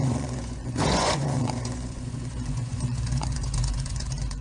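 An engine revving: a sharp surge of revs at the start and another about a second in, then running steadily until it cuts off suddenly near the end.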